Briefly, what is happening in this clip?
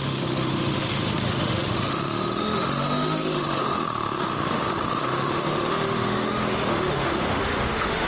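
Bastert FM100 light motorcycle's small two-stroke engine running under way, its pitch rising and falling several times as it revs up and drops back.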